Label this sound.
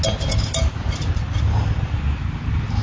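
metal cup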